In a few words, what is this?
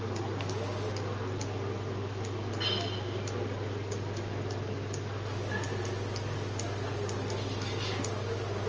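plastic switch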